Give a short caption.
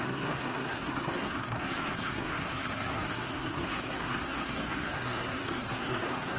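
Kohler petrol engine of a 6-inch drum wood chipper running steadily at working speed while branches are fed in and chipped. The sound is a continuous, even engine note with the drum's chipping mixed in.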